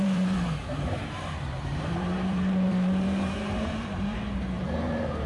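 Competition car's engine revving hard as it drives a hill slalom course. The revs are held high, drop about half a second in, climb again and hold, then fall back near the end.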